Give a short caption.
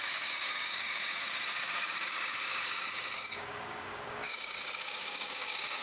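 Lathe cutting tool taking roughing cuts on a spinning sumac blank, shaping it into a sphere: a steady, hissy scraping of wood being cut.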